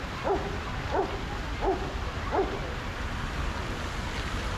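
A series of short, evenly spaced animal calls, four in quick succession over the first three seconds and then stopping, over steady low background noise.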